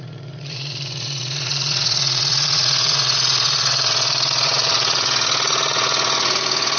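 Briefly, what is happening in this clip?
Electric scroll saw running with a steady motor hum, its blade cutting through a packet of stacked veneer for Boulle marquetry.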